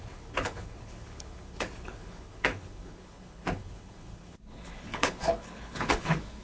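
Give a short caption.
Footsteps and light knocks on wooden boards.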